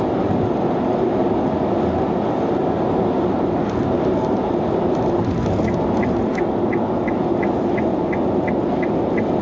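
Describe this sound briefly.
Steady road and wind noise of a Nissan Leaf electric car cruising at expressway speed, heard from inside the car.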